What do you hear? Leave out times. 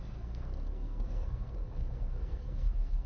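Volkswagen up!'s 1.0-litre three-cylinder petrol engine running at low revs, heard from inside the cabin as a steady low rumble while the car creeps along at parking speed.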